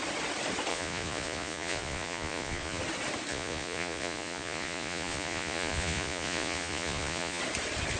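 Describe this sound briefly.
Heavy typhoon rain and wind: a steady, dense hiss of driving rain that swells a little now and then.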